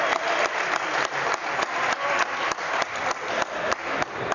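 Spectators clapping in unison in a steady rhythm, about three to four claps a second, over general crowd noise.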